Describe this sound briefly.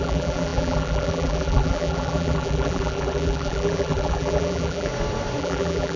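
Steady whine and rushing hum of the KC-135R's four CFM56 (F108) turbofan engines running on the ground, heard inside the cockpit with a few constant tones.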